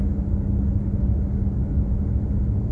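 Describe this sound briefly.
Steady low rumble of a container ship under way, its machinery giving a constant deep hum.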